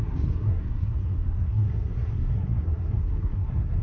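A car's engine and tyre noise heard from inside the cabin while it drives slowly: a steady low rumble.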